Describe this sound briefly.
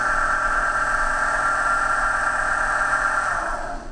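Electric blower motor and fan of a 1949 Rover P3 heater-demister unit, run directly off a battery.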